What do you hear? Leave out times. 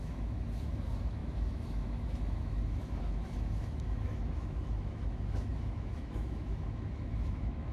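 Steady low rumble of the car carrier MV Serasi V's engine as the ship gets under way.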